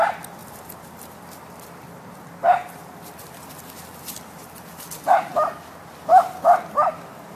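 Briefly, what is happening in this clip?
A dog barking: repeated short barks, some single and some in quick runs of two to four, with pauses between the groups.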